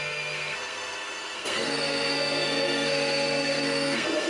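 Sunlu S8 3D printer's stepper motors whining in a steady tone as the print head and bed move at the start of a print, for about two and a half seconds from just under two seconds in. A fainter steady hum stops under a second in.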